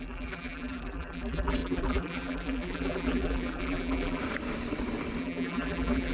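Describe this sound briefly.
Mountain bike rolling along a dirt trail.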